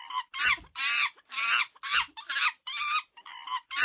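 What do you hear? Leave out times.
Chimpanzee calls.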